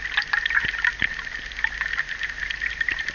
some pond at the edge of the town and near the road - you can hear cars passing by